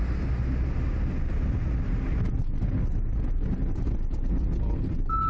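Steady low rumble of a 2014 Chevrolet Spark driving on the road, heard from inside the cabin: engine, tyre and wind noise. A short steady beep sounds near the end.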